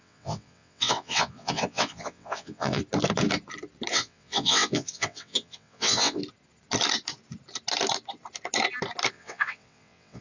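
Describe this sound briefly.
Irregular clicks, taps and scrapes of a small screwdriver prying at the parts of a dismantled 2.5-inch hard drive.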